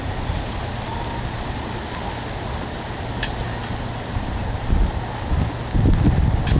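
Wind on the microphone outdoors: a steady low rumble that gusts harder from about four and a half seconds in, with two faint sharp clicks, one near the middle and one near the end.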